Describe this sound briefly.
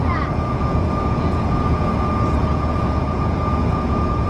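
Cabin noise inside a Bombardier CRJ-900 airliner on final approach: a steady rush of airflow with a constant high whine from its CF34 turbofan engines.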